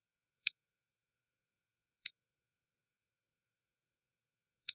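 Three short, sharp single clicks from mouse use on a computer, at uneven spacing: one just under a second in, one a little after two seconds and one near the end, with dead silence between them.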